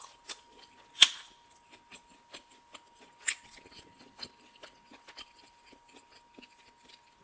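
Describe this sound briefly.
Close-miked chewing of breaded boneless buffalo chicken wings.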